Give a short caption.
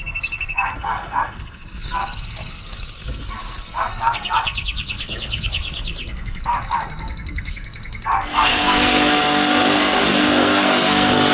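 Birds chirping and whistling.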